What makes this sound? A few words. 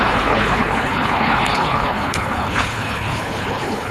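traffic noise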